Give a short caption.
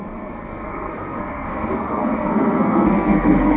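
Hi-rail track truck, a pickup with a service body riding the rails on guide wheels, running along the track.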